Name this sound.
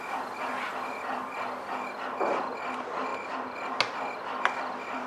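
insects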